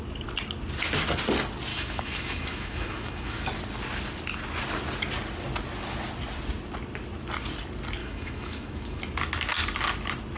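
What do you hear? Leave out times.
A person chewing a mouthful of food close to the microphone, with scattered wet mouth clicks.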